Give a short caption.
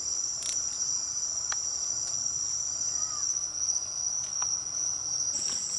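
Steady high-pitched trilling of night insects.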